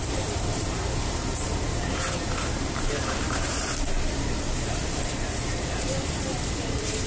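Dried rosemary being scooped and sprinkled into a glass jar, with faint scattered crackles and light taps of the dry herbs and the jar being handled, over a steady low hum.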